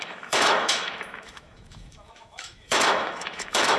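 AK-pattern assault rifle fired in single shots, three in all, each crack followed by an echoing tail that dies away over about a second.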